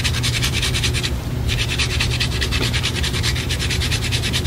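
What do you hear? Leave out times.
Garlic being grated on a small metal box grater: fast rasping strokes in several runs.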